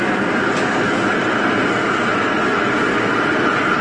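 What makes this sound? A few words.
power hammer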